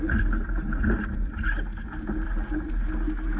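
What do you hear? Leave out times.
Wind buffeting the microphone and water rushing and splashing past the hull of a Vaucluse Junior sailing dinghy moving fast in a gusty breeze, with occasional louder splashes of spray.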